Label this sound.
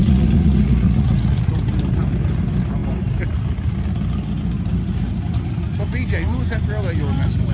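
car engine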